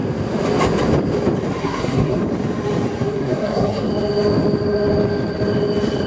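Rhaetian Railway electric train running through a curve, its wheels squealing against the rails over the rumble of the running gear. The squeal is a few steady high tones, with more joining about halfway through.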